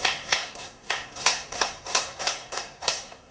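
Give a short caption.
Knife chopping on a cutting board.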